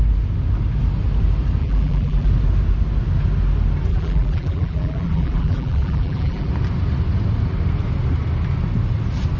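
Steady low rumble of street traffic, with a few faint clicks near the end.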